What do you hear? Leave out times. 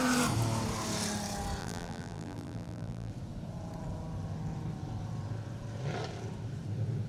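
Speedway street stock sedan engine running at slow caution pace. Its note rises a little.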